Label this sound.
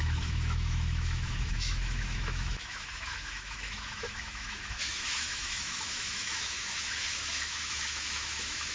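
frying food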